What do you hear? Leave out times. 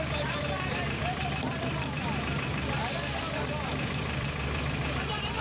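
A vehicle engine running steadily under the voices of people shouting and talking.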